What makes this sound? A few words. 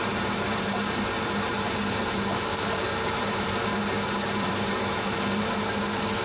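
furnace inducer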